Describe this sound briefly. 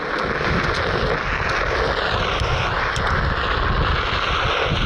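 Wind buffeting the microphone over the rolling, crunching and scraping of a Onewheel Pint's tyre on a dirt trail, with scattered small crackles and clicks.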